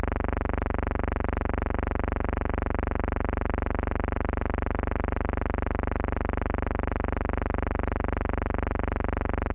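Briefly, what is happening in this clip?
A steady, unchanging buzzing hum with many overtones, and nothing else happening.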